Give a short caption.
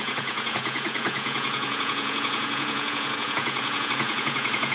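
Sewing machine running continuously, stitching fabric with a steady mechanical whir.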